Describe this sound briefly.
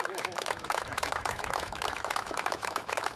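Audience applauding.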